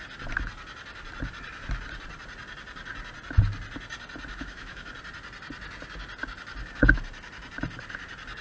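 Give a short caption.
Dull knocks and bumps from a handheld camera being moved around.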